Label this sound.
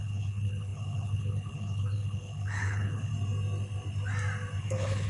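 crow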